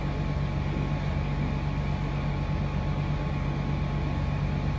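Steady low machine hum with hiss and a faint high whine, unchanging throughout.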